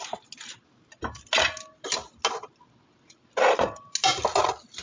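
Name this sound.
pan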